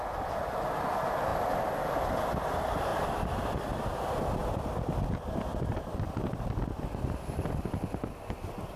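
Highway road noise from driving close alongside a garbage truck: a steady rush of tyres and engines at speed. Irregular low thumps of wind buffeting the microphone come more often in the second half.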